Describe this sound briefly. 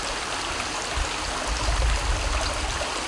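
Shallow rocky stream running over stones, a steady rushing babble.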